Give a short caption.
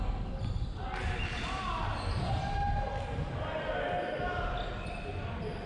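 Volleyball players calling out to each other in a large echoing gym, with a volleyball bouncing on the hardwood floor.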